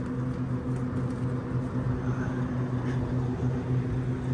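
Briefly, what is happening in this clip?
Walk-in freezer's evaporator fans running: a steady low hum over a continuous rush of air.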